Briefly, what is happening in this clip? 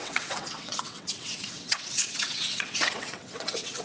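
Papers rustling with scattered light clicks and taps from handling at the tables, and a faint murmur of voices.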